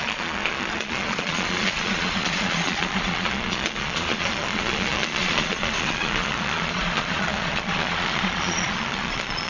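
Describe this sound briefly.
SRT diesel railcar train pulling into a halt and braking to a stop: the underfloor diesel engines hum steadily under the noise of the wheels on the rails.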